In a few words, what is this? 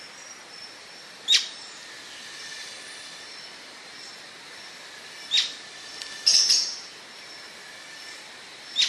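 royal flycatcher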